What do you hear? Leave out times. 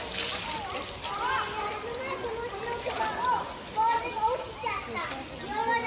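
Indistinct chatter of onlookers, children's voices among them, with no words clear.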